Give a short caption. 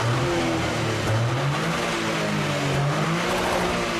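Toyota GR Yaris turbocharged 1.6-litre three-cylinder heard through its stock exhaust.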